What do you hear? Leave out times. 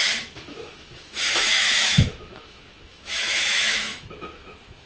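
Hand pump inflating a latex balloon.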